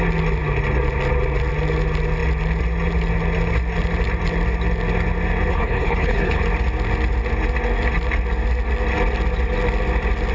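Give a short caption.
Side-by-side UTV engine running while driving, heard from the cab over a heavy low rumble.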